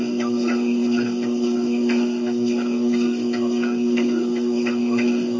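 Treadmill running under a walker: a steady motor hum with her footfalls on the belt as regular soft thuds, about two to three steps a second.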